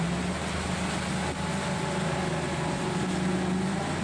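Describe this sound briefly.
200-horsepower Mercury Pro XS outboard motor running at speed on a tritoon boat, over a steady rush of wake water and wind.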